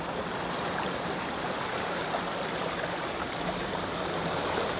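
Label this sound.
outdoor ambience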